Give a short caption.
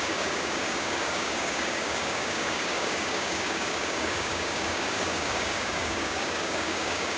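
Heavy rain pouring steadily onto trees, plants and wet paved ground: a loud, even hiss of falling water with no breaks.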